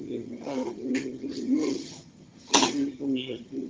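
A person talking over a telephone line, the voice thin and muffled. Several clicks cut in, the loudest a sharp click near the end.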